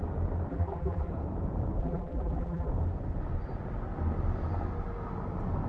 Berlin: Vermessungspunkt Friedel- / Pflügerstraße - Klangvermessung Kreuzkölln ::: 29.05.2011 ::: 00:14
Berlin, Germany, 29 May